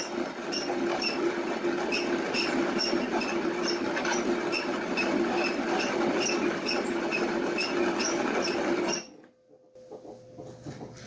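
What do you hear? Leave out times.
Peugeot Frères hand-cranked coffee grinder grinding beans.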